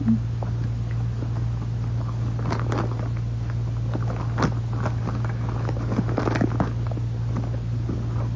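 Dry cornstarch being chewed: scattered, irregular soft crunches and clicks, over a steady low hum.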